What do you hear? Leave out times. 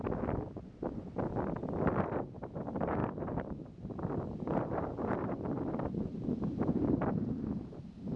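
Wind buffeting the microphone heavily over the rumble of a freight train hauled by VL11 electric locomotives as it approaches and passes close by.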